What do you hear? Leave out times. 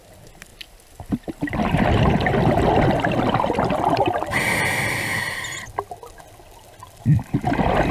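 A scuba diver breathing through a regulator underwater. Each breath starts with a short hiss as he inhales and ends with a long rush of bubbles as he exhales.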